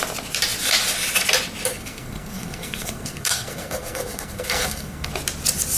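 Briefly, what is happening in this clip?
A square sheet of origami paper folded by hand: intermittent rustling and crinkling as it is lifted and bent, with short sharp clicks and scrapes as the fingers press creases flat and slide the paper on the table.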